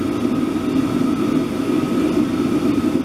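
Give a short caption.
Hand hammer striking red-hot steel on an anvil.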